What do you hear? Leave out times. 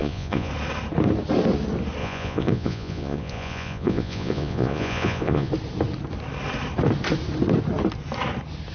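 Sewer inspection camera's push cable being pulled back out of the line.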